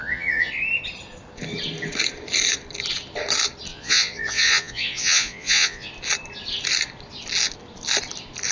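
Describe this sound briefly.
Cattle mooing.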